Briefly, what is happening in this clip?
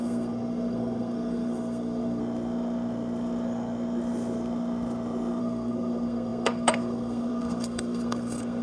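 A steady electrical hum with a slight regular throb.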